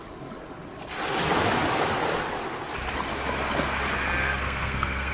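Steady rushing noise of wind and surf that starts suddenly about half a second in, with a low steady hum joining about halfway.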